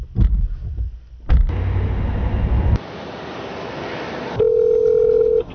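Thuds of a car door as someone gets in and shuts it, a low rumble for about a second and a half, then a single steady telephone ringing tone of about a second, heard through the car's hands-free phone as a call is placed.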